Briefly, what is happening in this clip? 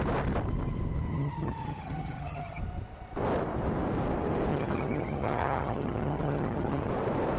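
Electric go-kart's motor whining, its pitch rising and falling with speed, over loud rushing wind and tyre noise at the onboard camera.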